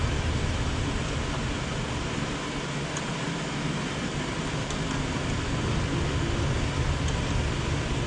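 A screwdriver tightening the screw terminals of a car amplifier, heard as a few faint clicks over a steady background hum and hiss.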